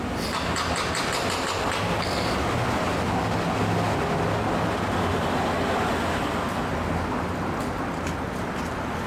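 Street traffic: cars passing, a steady road rumble that swells in the middle. A quick run of light clicks about half a second in.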